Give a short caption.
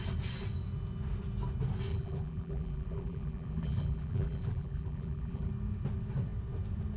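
Z 20500 double-deck electric train running, heard from the cab.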